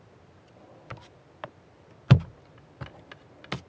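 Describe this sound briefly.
A paint container with a mixing ball inside being shaken to mix the primer surfacer.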